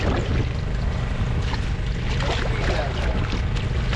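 Hooked fish thrashing and splashing at the water's surface beside a boat's hull, over a steady low rumble of boat and wind noise.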